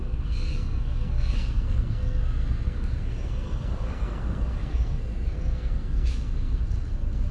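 Outdoor ambience: birds chirping over a steady low rumble, with a short repeated chirp about twice a second and a few brief higher calls.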